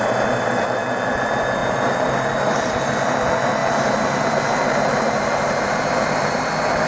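Racing quadcopter's brushless motors (Brotherhobby R4 2300kv with DAL 5045 propellers) spinning at idle while armed on the ground, a steady whirring hiss with a few steady high whines, heard up close through the onboard camera.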